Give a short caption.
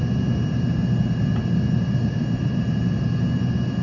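Cabin noise of an Embraer ERJ-140 climbing out after takeoff.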